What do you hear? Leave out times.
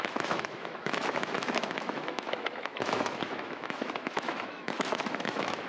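Fireworks display: aerial shells bursting in quick succession, a dense, irregular run of bangs.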